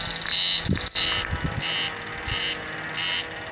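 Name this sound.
cicada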